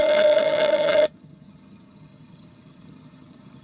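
Galaxy radio's speaker playing a received signal: a steady whistle tone over loud static that cuts off suddenly about a second in, leaving a faint hiss.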